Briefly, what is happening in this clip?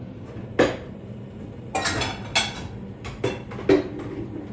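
Cookware and utensils being handled: a run of clinks and knocks.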